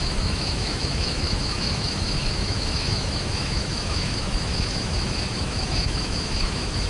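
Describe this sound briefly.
Insects, like crickets, trilling steadily at a high pitch over a constant background hiss.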